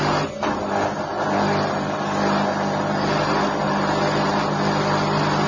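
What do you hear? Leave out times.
LG Intellowasher front-loading washing machine running with a steady hum.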